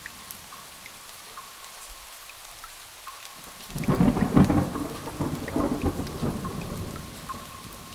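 Steady rain with scattered drops. A loud clap of thunder breaks in a little past three and a half seconds in and rumbles away over about three seconds.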